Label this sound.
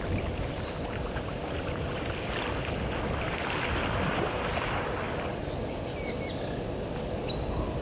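water splashing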